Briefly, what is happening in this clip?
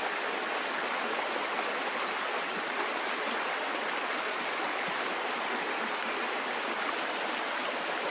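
Small forest stream rushing over rocks, a loud, steady rush of water.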